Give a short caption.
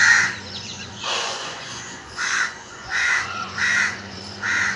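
Crows cawing in runs of several harsh caws in quick succession, with pauses between the runs.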